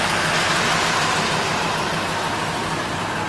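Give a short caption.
Supercharged V8 of a 2003 Ford F-150 Harley-Davidson pickup idling steadily.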